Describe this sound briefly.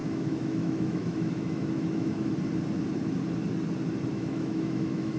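Boeing 747-400's jet engines during the climb-out after takeoff, heard from inside the cabin over the wing: a steady low drone with a held hum tone.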